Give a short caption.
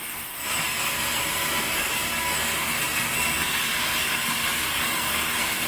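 Large vertical sawmill band saw running, a steady mechanical drone with a high whine. It grows louder in stretches.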